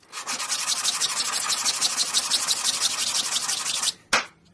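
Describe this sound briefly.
A metal dog-tag blank being sanded flat by hand on sandpaper.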